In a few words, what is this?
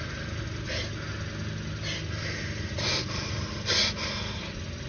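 packaging rustle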